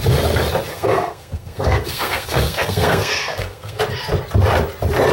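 Harlequin Great Dane play-growling in rough, irregular bursts while lunging at an electric screwdriver, with a few low thumps mixed in.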